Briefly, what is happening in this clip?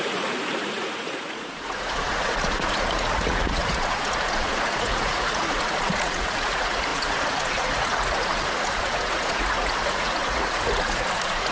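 Small rocky brook trout stream flowing: a steady rush of running water.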